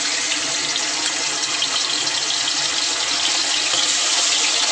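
Prawns coated in salt and turmeric sizzling steadily in very hot mustard oil in a steel karai, with a fine crackle.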